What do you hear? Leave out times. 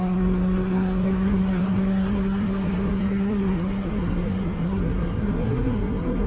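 Race car engine running hard under load, its pitch climbing slowly as it pulls.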